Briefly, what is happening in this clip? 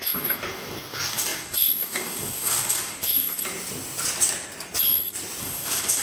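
Ultrasonic mask earloop welding machine with folding and counting conveyor running.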